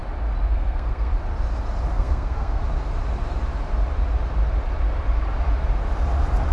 all the mornings of the ... - jan 29 2013 tue